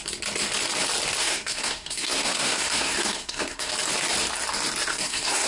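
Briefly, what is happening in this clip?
Clear plastic packaging of diamond painting drill baggies crinkling and crackling as it is handled, with many small sharp ticks.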